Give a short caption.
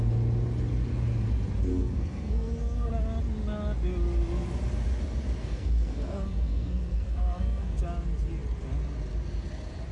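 Road traffic heard from a moving vehicle: a steady low engine and road rumble.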